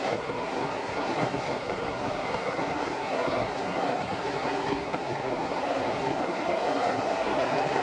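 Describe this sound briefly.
Steady running noise of a diesel-hauled passenger train at speed, heard from an open carriage window: the rush of wheels on rail and passing air, with the two Class 67 locomotives working at the head.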